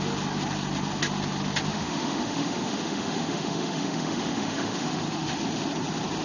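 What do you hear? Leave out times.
Diesel engine of a JCB backhoe loader running steadily at idle, a constant engine drone with no change in speed.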